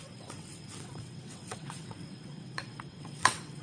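Scattered light knocks of rough stones being set by hand into a house foundation, with one sharper knock about three and a half seconds in.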